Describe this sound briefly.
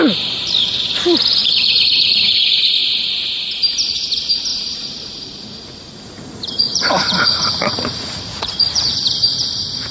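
Payphone's bell ringing.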